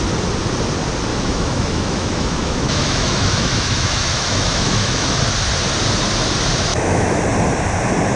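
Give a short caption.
Waterfall rushing: a loud, even roar of falling water.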